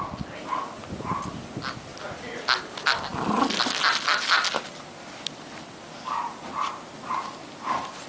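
Rat terrier playing rough with a plush mallard duck toy, shaking it hard in the middle: a cluster of sharp clicks and rustling. A few short sounds come about half a second apart near the start and again near the end.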